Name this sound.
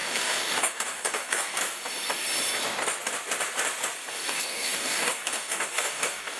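freight train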